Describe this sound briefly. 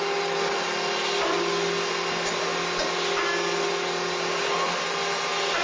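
Accu-Systems VX multi-spindle CNC panel machine running: a steady hum with a held tone from the spinning drill spindles.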